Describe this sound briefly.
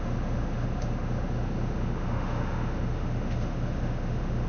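MAN NL223 city bus's six-cylinder diesel engine idling steadily while the bus stands still.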